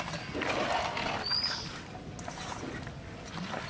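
A hand kneading and rubbing chili powder and salt into raw rui fish pieces in a steel bowl: wet squishing and rustling with small clicks, busiest in the first half. Two short high chirps, about two and a half seconds apart, sound over it.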